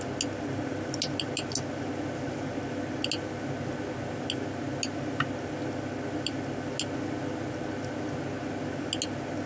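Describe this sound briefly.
Computer mouse clicking at irregular intervals, single clicks and quick pairs, over a faint steady hum.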